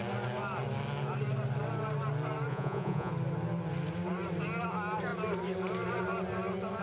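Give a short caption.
Engines of several folkrace cars racing on a dirt track, their revs rising and falling over and over as the cars accelerate and slow for corners.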